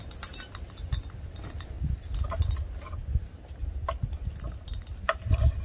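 Irregular light clicks and clinks of a spoon against a container as garlic in chili oil is scooped in; the garlic sticks and won't come off easily. Under it runs a low rumble of wind on the microphone.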